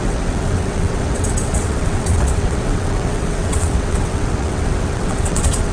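Computer keyboard being typed on in a few short clusters of keystrokes, over a steady background hiss with a faint hum.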